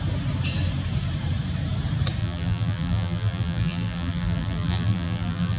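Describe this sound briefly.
Outdoor woodland ambience: a steady high-pitched insect drone.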